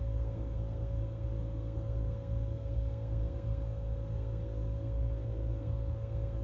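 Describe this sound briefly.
Steady machine hum in a small room, unchanging throughout.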